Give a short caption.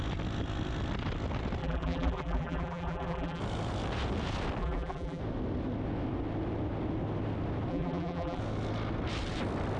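Motorcycle engine running steadily at cruising speed, with a constant low hum under heavy wind buffeting on the microphone.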